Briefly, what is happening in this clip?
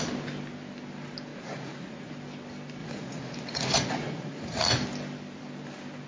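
A filleting knife cutting along the backbone of a sea bream: scattered quiet crunches and clicks, about a dozen, as the blade works over the bones.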